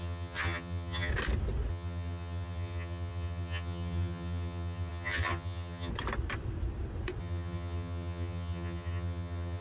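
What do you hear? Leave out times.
Scattered sharp metal clicks and taps of hand tools and bolts being handled during engine-bay work, over a steady low rumble.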